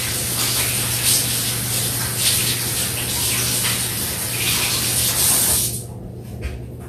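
Water running from a sink tap as hands are washed, an even hiss that cuts off abruptly when the tap is shut off about six seconds in.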